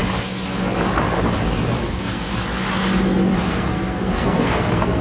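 A small trailer boat's engine running steadily at speed while the boat runs across open water, with the rush of wind on the microphone and water along the hull.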